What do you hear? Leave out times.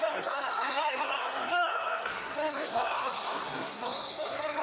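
Futsal match in an echoing sports hall: players calling out to each other, with the ball being kicked and bouncing on the court floor.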